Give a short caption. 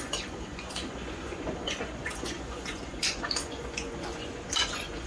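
Forks and spoons clinking and scraping on ceramic dinner plates as people eat, in scattered short clicks.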